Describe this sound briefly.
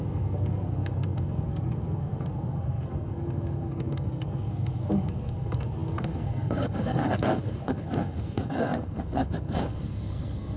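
Cummins ISL9 diesel engine and ZF Ecolife six-speed automatic transmission of a NABI 40-foot transit bus, heard from inside the cabin as the bus drives.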